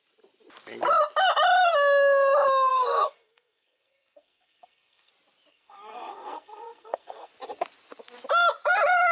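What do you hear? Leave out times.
Roosters crowing.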